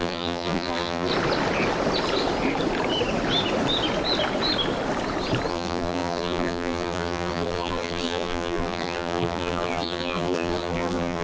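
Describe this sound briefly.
Outdoor evening ambience: a steady rushing noise with many short, high bird chirps and twitters scattered through it.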